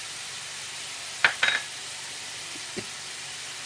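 Ground meat sizzling steadily in oil in a frying pan as it browns. A couple of sharp utensil clinks against the pan come about one and a half seconds in, and a softer knock about three seconds in.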